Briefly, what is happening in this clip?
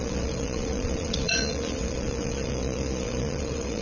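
Chopsticks and a spoon clinking now and then against a soup bowl during a noodle meal.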